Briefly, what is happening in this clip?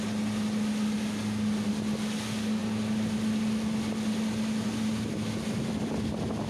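Motorboat engine running under way at a steady speed, a steady hum, with wind buffeting the microphone and water rushing along the hull.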